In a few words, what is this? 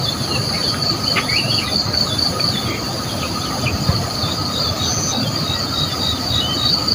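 insects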